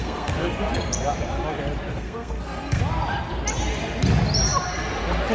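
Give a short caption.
Volleyballs being struck during play on a hardwood gym court, with players and spectators calling out and talking, all echoing around the hall.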